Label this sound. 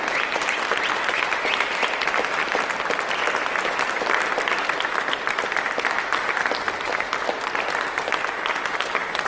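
audience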